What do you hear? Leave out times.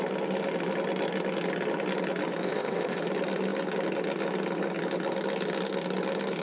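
Pro Nitrous drag motorcycle engine idling steadily while staged at the starting line, holding one even pitch with no revving until just before launch.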